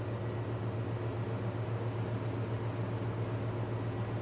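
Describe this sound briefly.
Steady low drone of a large container ship's engines and machinery as it passes, heavy around the bass, with fainter steady tones above it.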